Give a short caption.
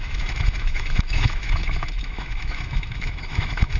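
Downhill mountain bike descending a rough rocky dirt trail: wind rumbling on the rider's camera microphone, with tyres crunching over stones and rattling knocks from the bike over the bumps.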